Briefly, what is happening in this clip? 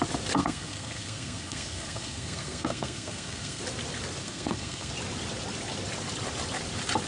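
Water pouring and trickling, with a few sharp knocks or clatters at irregular intervals.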